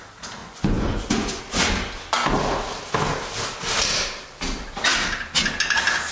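A run of knocks, thuds and scrapes: a heavy thud about half a second in, then repeated sharp strokes every half second to a second.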